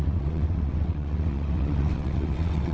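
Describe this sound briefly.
Freight train of tank cars rolling past, a steady low rumble of wheels on rail, heard from inside a car.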